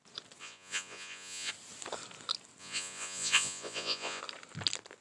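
Mouth sounds of someone eating a small hard candy: faint, irregular clicks and smacks as it is chewed and moved against the teeth.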